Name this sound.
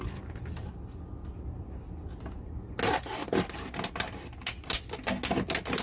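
plastic bottle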